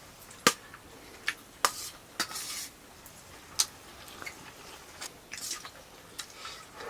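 A metal spoon clinking and scraping against a steel plate of rice and mustard greens, in sharp, irregular taps about once or twice a second, with soft chewing between them.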